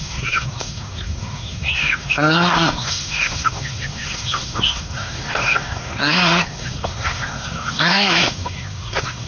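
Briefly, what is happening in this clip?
Young chickens clucking and squawking in scattered calls while feeding alongside geese, with short clicks in between.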